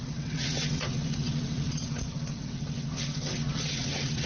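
Wooden spatula stirring and scraping urad dal and chana dal as they roast in a kadai, the grains rustling and rattling against the pan in scattered strokes that come more often in the second half. A steady low hum runs underneath.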